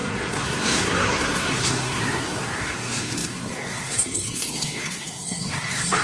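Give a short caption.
Heavy iron chains on an elephant's legs clinking and rattling now and then as they are handled.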